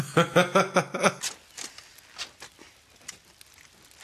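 A man laughing, a quick run of 'ha' pulses lasting about a second and a half, then faint scattered clicks and rustles.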